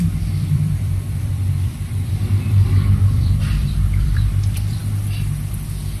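Battered, meat-stuffed chillies deep-frying in a wok of hot oil, with faint scattered crackling pops, a little busier after another piece is lowered in partway through. A steady low rumble that swells in the middle is the loudest sound.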